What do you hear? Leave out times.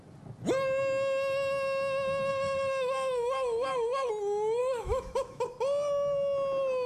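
Steady rain.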